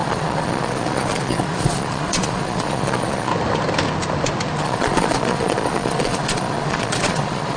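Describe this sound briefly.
A screwdriver and hands working on the plastic case of a Jackery Explorer 500 power station: scattered clicks and knocks as screws are backed out and the unit is handled and turned over.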